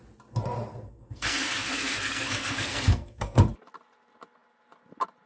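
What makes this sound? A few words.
tap water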